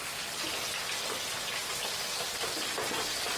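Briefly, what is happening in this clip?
A steady crackling hiss throughout, with a few sharp taps of a cleaver cutting through tomatoes onto a wooden chopping board.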